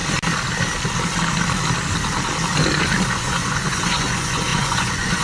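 Electric random-orbital polisher with a foam pad running steadily, buffing polishing compound into the painted clear coat of a motorcycle fairing panel: a continuous motor drone.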